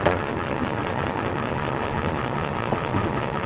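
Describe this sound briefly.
Van engine idling steadily.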